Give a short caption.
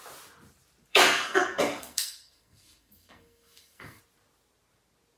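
A woman with a cold coughing in fits.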